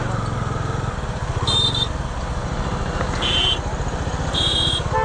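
Bajaj Dominar 400's single-cylinder engine running at low speed in slow traffic, a steady pulsing rumble. Short high-pitched beeps from other vehicles sound three times, and a horn comes in near the end.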